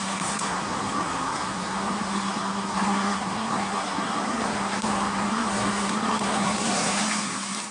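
A steady low engine-like hum over a background of noise, with a few faint clicks; it stops abruptly at the end.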